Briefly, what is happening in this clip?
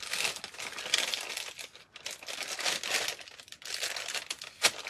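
Clear plastic piping bag crinkling in irregular bursts with short pauses as it is handled and filled with spackling paste, scooped in with a wooden popsicle stick.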